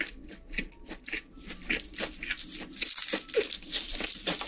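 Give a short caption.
Close-up eating sounds of crispy Korean fried chicken: crackling bites and crunching chews, with meat being torn, in irregular clusters and several louder crunches along the way.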